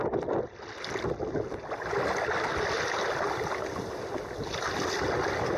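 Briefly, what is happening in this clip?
Sea kayak being paddled: irregular splashing of paddle strokes and water sloshing against the hull.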